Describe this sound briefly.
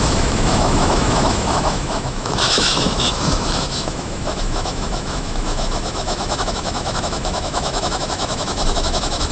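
Blue coloured pencil shading on paper.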